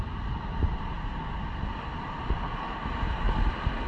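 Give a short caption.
Wind buffeting the microphone, a loud low rumble throughout, over a steady hiss.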